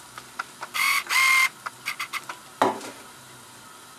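Zucchini pancake frying in oil in a pan with a steady sizzle. About a second in come two short, high squeals, and a single knock a little before three seconds.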